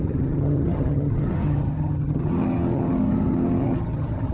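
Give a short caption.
Off-road motorcycle engine running under load.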